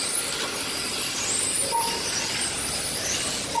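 Radio-controlled electric touring cars racing, their motors giving high-pitched whines that rise in pitch as the cars accelerate out of the corners.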